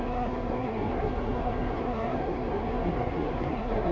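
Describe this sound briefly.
Steady noise inside a car cabin with the vehicle running: a constant rumble with a faint steady hum over it.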